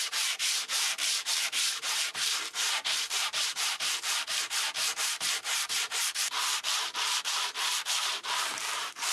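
Coarse 40-grit sandpaper on a hand sanding block rubbed back and forth over reclaimed wood boards, in a quick, even rhythm of about five strokes a second.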